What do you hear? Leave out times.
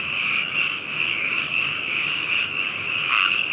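A dense chorus of frogs calling steadily. A few nearer single calls stand out above it.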